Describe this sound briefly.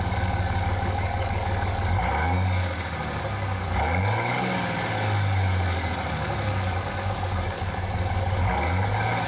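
A 2007 Dodge Ram 2500's Cummins inline-six turbodiesel heard at the tailpipe, idling and revved up and back down several times.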